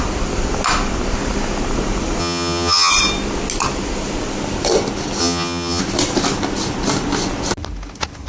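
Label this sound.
kitchen utensils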